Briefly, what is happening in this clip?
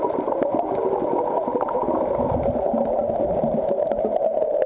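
Steady, muffled rushing and gurgling of water, heard through a camera held underwater.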